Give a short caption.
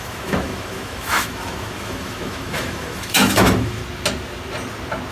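Screwdriver working a screw into the sheet-metal front panel of a front-load washing machine: scattered clicks and scrapes of metal on metal, with two sharp knocks.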